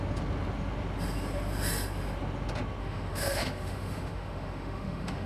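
Crawler crane's diesel engine running steadily under load as it swings a steel beam, with two short hisses, about one and a half and three and a half seconds in. The engine sound cuts off just before the end.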